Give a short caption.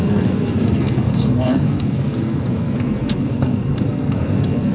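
Engine and road noise inside the cabin of a manual car being driven through a roundabout.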